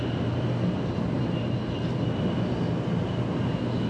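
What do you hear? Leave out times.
Taiwan High Speed Rail 700T train running at speed, heard inside the passenger cabin: a steady rush of running noise over a strong low hum.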